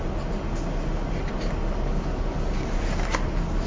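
A steady low rumble of background noise, with a few faint clicks and one sharper click about three seconds in.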